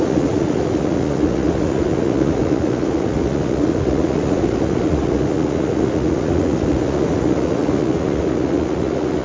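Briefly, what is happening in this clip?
Steady seaside noise of surf breaking along a sandy shore, mixed with wind, an even rush with no single wave standing out.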